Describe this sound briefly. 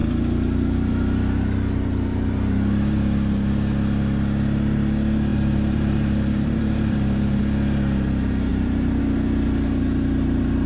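ATV engine running at high revs under steady throttle.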